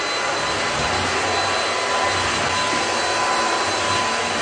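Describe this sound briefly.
Cordless stick vacuum: sharp clicks as the handheld unit is fitted onto the wand.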